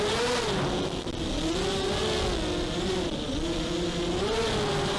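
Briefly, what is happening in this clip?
FPV racing quadcopter's electric motors and propellers whining loudly, heard from its onboard camera, the pitch rising and falling constantly as the throttle changes through the turns.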